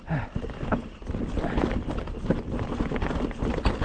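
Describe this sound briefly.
Mountain bike rattling and clattering over roots and dirt on a singletrack descent, with a steady rumble of the tyres and frequent sharp knocks from the bike as it hits roots.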